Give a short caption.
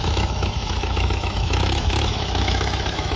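Ford farm tractor engine running steadily, with several loud clanks and rattles over it.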